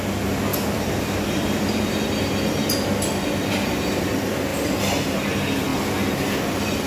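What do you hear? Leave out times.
A steady low mechanical drone, like a motor or engine running, with a few faint metallic clinks.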